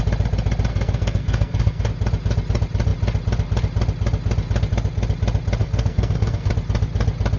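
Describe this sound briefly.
Harley-Davidson touring motorcycle's V-twin engine idling with a steady, even beat.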